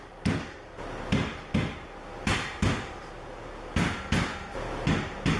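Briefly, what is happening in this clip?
Rubber mallet knocking the ends of a steel shelf-rack beam down into the slots of the corner uprights.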